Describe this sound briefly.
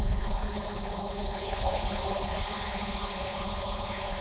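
Holy Stone HS700D quadcopter drone in flight.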